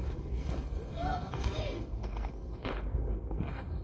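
Footsteps on dirt ground as someone walks around a parked car, a few soft steps standing out, with faint distant voices in the background.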